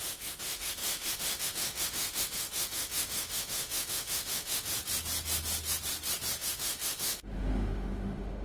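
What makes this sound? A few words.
sandpaper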